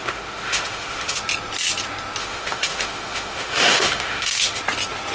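Utility knife (box cutter) slicing through the packing tape and cardboard of a box: several short, scratchy strokes, the loudest about two and four seconds in.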